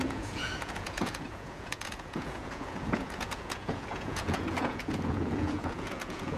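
Railway brake van rolling along the track: a steady rumble with irregular clicks and clanks from the wheels crossing rail joints and points.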